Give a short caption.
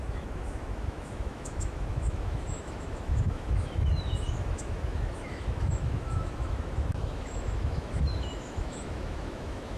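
Bushland ambience: scattered short, high bird chirps over a steady hiss.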